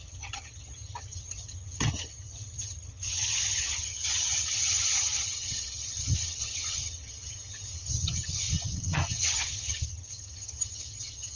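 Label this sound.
grass thatch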